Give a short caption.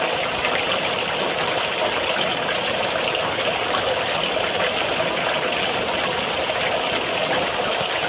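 Water running steadily into a hatchery fry tank: an even, unbroken rush of flowing water.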